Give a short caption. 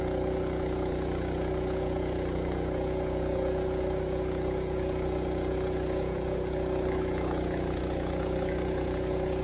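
Honda GX200 single-cylinder four-stroke engine on a longtail ketinting drive, running steadily at high throttle to push a wooden canoe at speed, its pitch holding even.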